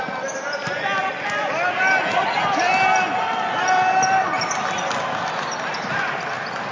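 Several voices of spectators and players calling out at once during a basketball game, none distinct as words, with a basketball bouncing on the hardwood court and short sharp clicks from play.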